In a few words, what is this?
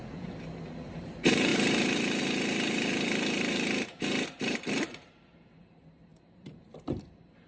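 impact wrench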